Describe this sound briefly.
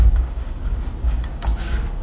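A handful of sharp, scattered clicks from working a computer while marking up a document on screen, over a low background rumble.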